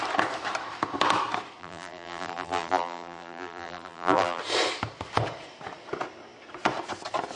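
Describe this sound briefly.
Plastic-wrapped trading card packs and their cardboard box being handled.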